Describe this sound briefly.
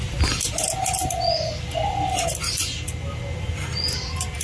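A raw potato being peeled and sliced against a curved boti blade: scattered short scraping and snicking strokes.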